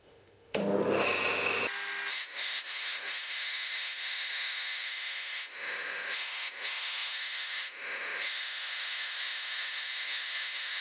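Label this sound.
buffing wheel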